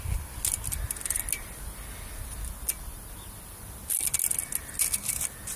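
Scattered small sharp clicks and light rattles from handling a metal tape measure against sawn log ends, most of them clustered near the end.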